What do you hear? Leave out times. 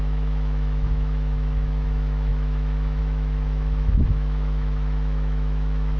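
Steady electrical hum with several overtones, the background of a desk recording.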